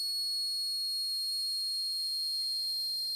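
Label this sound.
whistle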